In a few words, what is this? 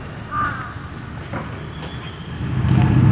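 bird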